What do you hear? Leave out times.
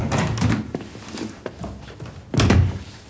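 Handling noises.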